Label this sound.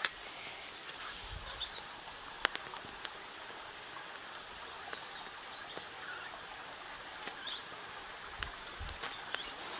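insect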